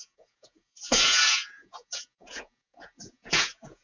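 A steel angle-iron frame piece clanks and scrapes as it is set against a wooden tabletop, with a short ringing burst about a second in, followed by several light knocks.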